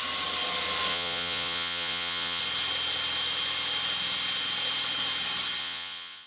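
Cordless drill running steadily as a twist bit with a rounded tip bores a hole for a 6 mm dowel into a chair's wooden rail, through an existing screw hole. The drilling cuts off abruptly near the end.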